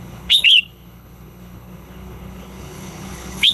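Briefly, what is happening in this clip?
Red-whiskered bulbul singing.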